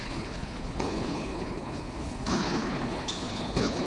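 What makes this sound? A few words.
room ambience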